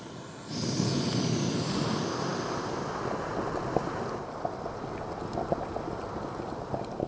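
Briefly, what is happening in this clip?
Two sharp clicks.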